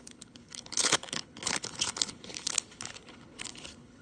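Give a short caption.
Foil wrapper of a 2018 Donruss football trading card pack being torn open and crinkled by hand.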